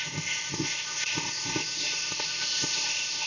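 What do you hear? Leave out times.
A small angle grinder with a sanding disc sanding a curved wooden chair leg: a dense rasping with a whine that dips and recovers as the disc is pressed into the wood.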